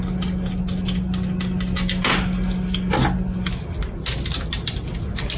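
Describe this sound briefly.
Scattered light clicks and taps of small plastic parts and packaging being handled.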